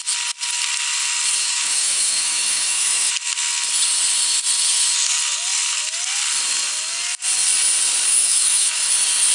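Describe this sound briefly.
Wood lathe spinning a small blank while a hand-held turning gouge cuts it.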